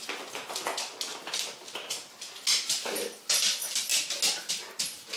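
A dog scrambling after a thrown ball, its claws clicking and skidding on a slippery floor. A short whimper comes about two and a half seconds in.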